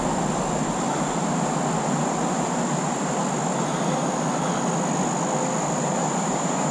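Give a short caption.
Steady high-pitched insect trill over quiet outdoor ambience.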